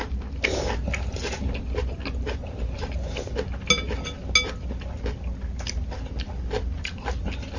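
Close-miked eating of janchi guksu noodle soup: chewing and slurping. Two short ringing clinks come about three and a half and four and a half seconds in.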